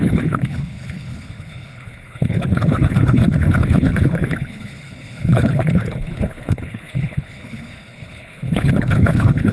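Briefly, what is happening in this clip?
Scuba diver breathing through a regulator underwater.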